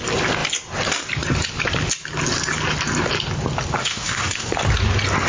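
Close-miked wet clicking and squelching of shrimp and shellfish being peeled and eaten. A lemon wedge is squeezed over the seafood.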